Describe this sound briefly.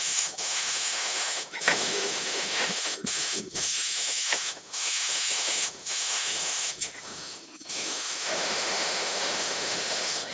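Hissing spray that starts and stops repeatedly.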